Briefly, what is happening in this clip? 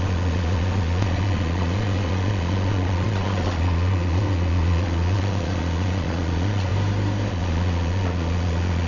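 A motor engine idling steadily, a low, unchanging drone with no revving.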